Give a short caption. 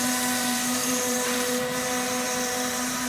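CNC router spindle running steadily at high speed while the bit cuts into a sheet, a steady high whine over a rushing noise.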